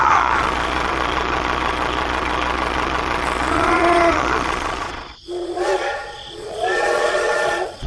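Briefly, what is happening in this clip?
Tractor engine sound running steadily under a toy tractor, broken by a few short squeaky calls that rise and fall.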